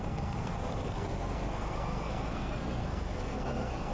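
Motorcycle engine running at low speed in slow city traffic, heard from the rider's seat as a steady low rumble.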